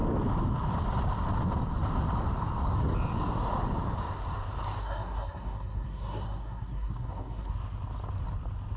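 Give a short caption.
Wind buffeting a GoPro action camera's microphone together with a snowboard scraping and sliding over packed snow on a downhill run.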